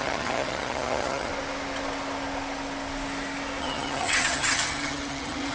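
Noise at a railway level crossing right after a train has passed: a steady wash of rail and street noise with a constant low hum, and a quick cluster of sharp clicks about four and a half seconds in.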